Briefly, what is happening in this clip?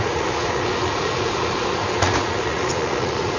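Steady hum of a ventilation fan running.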